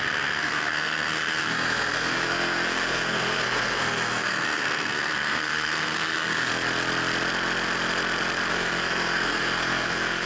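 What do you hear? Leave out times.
Sky Hawk 66cc two-stroke bicycle engine running as the bike rides along, its pitch rising and falling with the throttle.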